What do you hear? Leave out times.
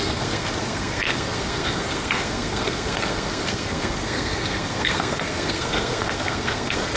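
Close-miked chewing of a grilled cheese sandwich dipped in tomato soup: faint wet mouth clicks and smacks over a steady background hiss.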